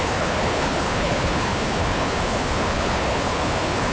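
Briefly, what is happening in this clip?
Kootenai River pouring over Kootenai Falls and through its rapids, swollen with fast snowmelt: a loud, steady rush of whitewater.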